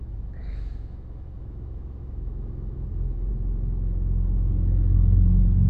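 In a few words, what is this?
rumble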